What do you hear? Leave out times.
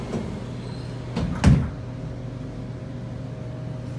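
Inside a Kawasaki C751B metro train.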